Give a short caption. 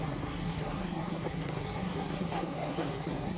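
Motorcycle engine running at a steady cruising speed, a constant low hum, over tyre and road noise on a dirt track, with a couple of brief knocks.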